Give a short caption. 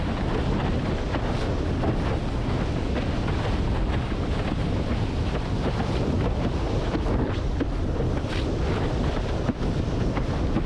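Loud, steady wind noise buffeting the microphone of a windsurfing rig sailing in a strong wind of about 20 knots, with water rushing past the board on choppy sea.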